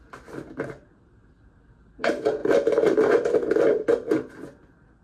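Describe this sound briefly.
A plastic tub of body cream handled in the hands, with its lid being twisted.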